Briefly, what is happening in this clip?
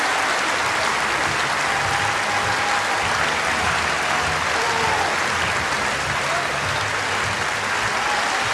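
Tennis rally.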